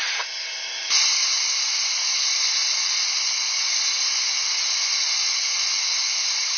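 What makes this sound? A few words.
soldering torch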